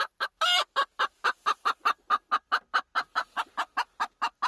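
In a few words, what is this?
chicken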